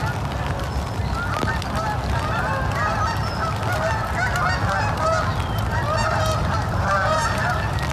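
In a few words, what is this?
geese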